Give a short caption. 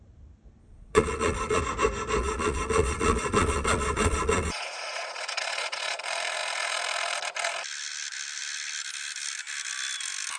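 Jeweler's saw blade rasping back and forth through the diecast metal body of a 1:64 toy car, cutting out a door.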